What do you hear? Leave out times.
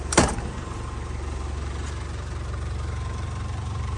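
Nissan TD27 four-cylinder diesel idling steadily, heard from inside the van's cabin as a low, even hum.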